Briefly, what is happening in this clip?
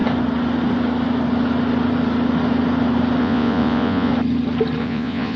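A steady machine hum under a rushing, water-like noise.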